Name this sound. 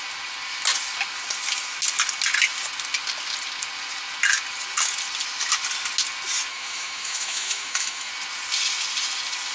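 fork whisking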